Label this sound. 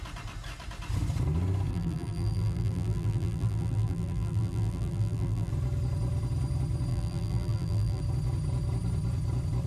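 car engine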